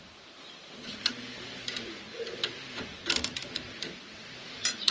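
Light, irregular metallic clicks and ticks as small stainless bolts and nuts are fitted by hand into the aluminium tube ends of a Moxon/Yagi antenna's element sections. There are about half a dozen clicks, with a small cluster a little past the middle.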